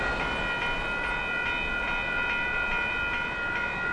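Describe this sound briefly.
Freight train boxcars rolling past with wheel clatter.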